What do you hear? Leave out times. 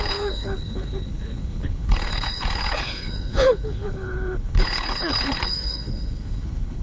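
A woman crying.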